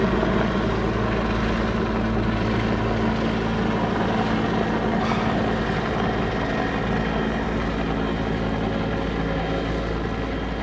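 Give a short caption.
Helicopter's steady rotor and engine noise, slowly growing fainter.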